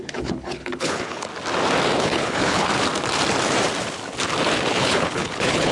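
A plastic poly tarp rustles and crinkles loudly as it is shaken out and pulled over a snowblower. A few light knocks and scrapes come just before it.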